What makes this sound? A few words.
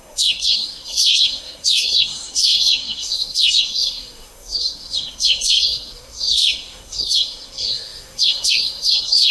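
bird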